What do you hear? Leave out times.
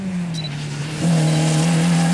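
Peugeot 205 Rallye's four-cylinder engine revving hard on a gravel stage, its pitch climbing and dropping through gear changes, over the hiss of tyres on loose gravel.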